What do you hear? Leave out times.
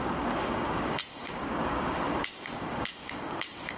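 Plastic shutter of a Recesky twin-lens reflex kit camera being fired over and over by hand.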